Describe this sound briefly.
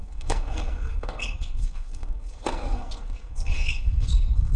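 Tennis ball struck back and forth by rackets in a rally, a sharp pop on each shot, with a player's grunt falling in pitch on two of the strikes.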